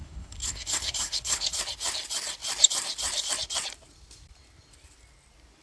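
Knife spine scraped down a ferrocerium (ferro) rod in quick rasping strokes, about four a second, over a pile of wood shavings to throw sparks; the scraping stops a little past the middle.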